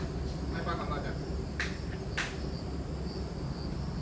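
Steady high-pitched insect drone, with two sharp clicks about two seconds in and faint voices in the background.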